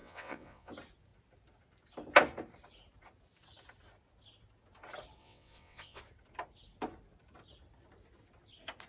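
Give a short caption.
The plastic inner trim panel of an Audi A6 C7 tailgate being pushed back onto its clips: a series of sharp, irregular knocks and snaps.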